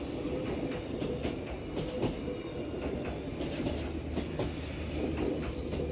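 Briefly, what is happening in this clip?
Train running along the track, its wheels clicking over the rail joints.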